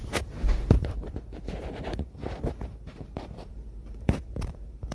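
Handling noise: scattered small knocks, taps and rustles close to the microphone, the loudest knocks about a second in and about four seconds in.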